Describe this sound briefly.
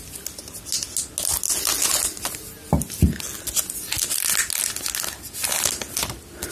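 An O-Pee-Chee hockey card pack wrapper being torn open and crinkled by hand, in irregular bursts of crackling with short pauses, as the cards are pulled out.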